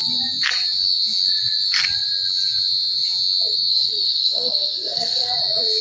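Steady high-pitched insect chorus, one even buzz that holds unchanged throughout. Two faint clicks sound near the start and about half a second in.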